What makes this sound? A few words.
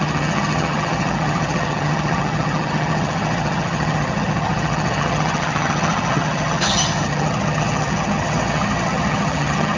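diesel locomotive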